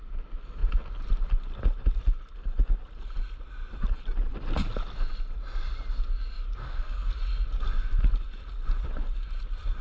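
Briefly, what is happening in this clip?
Sea water slapping and splashing against a paddleboard just below the microphone as it rides the swell, with wind buffeting the microphone.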